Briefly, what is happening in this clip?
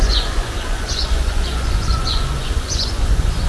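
Small birds chirping, a quick string of short high chirps throughout, over a steady low rumble.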